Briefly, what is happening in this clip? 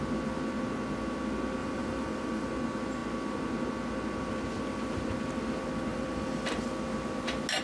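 Steady room tone: an unchanging hum made of several faint, held tones over a soft hiss, with no events.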